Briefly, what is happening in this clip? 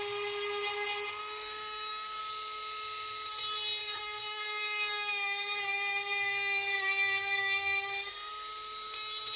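Milwaukee M12 cordless rotary tool running at high speed with a steady high-pitched whine while sharpening a chainsaw chain.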